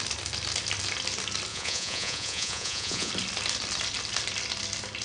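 Curry leaves frying in hot cooking oil: a steady sizzle full of fine crackles as the leaves spit in the freshly heated oil.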